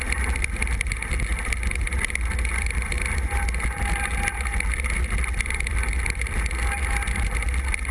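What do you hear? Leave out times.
Mountain bike rolling fast down a rough dirt trail: a constant loud rumble from wind buffeting the microphone and the tyres and frame over the ground.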